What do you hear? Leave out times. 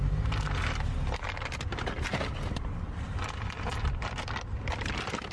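Grocery items being set down and shifted in a car's cargo area: repeated knocks and scraping over a steady low rumble.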